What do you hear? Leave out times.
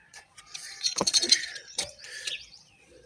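Pipe wrench clicking and clinking against a plastic pipe fitting as its jaws are set and turned to tighten the joint.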